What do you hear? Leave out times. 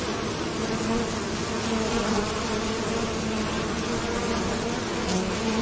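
Many honeybees buzzing as they fly in and out of a hive entrance: a steady, continuous hum with a fairly constant pitch.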